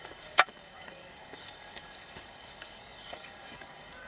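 A single sharp knock about half a second in, then faint scattered taps and clicks.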